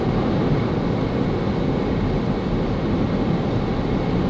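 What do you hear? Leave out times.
Steady vehicle and road-traffic noise.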